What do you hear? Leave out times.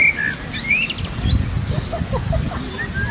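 Small birds chirping and twittering.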